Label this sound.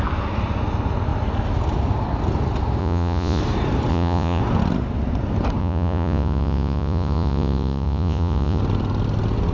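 motorcycle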